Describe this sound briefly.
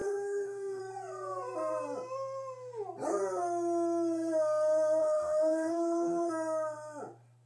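Pet dogs howling, a series of about six long, drawn-out howls with short pauses between them, the pitch sliding down at the ends and two voices overlapping at times.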